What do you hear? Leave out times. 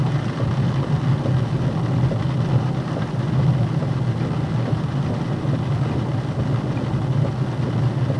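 Box truck's engine and road noise heard inside the cab while it drives along, a steady low drone.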